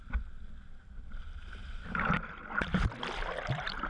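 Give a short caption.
Lake water splashing and sloshing right at the camera as a person wades and swims, coming in surges with knocks and a low rumble from the camera being handled.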